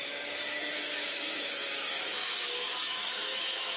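Electric angle grinder cutting into a steel heating-main pipe: a steady whining, hissing grind that holds at one pitch.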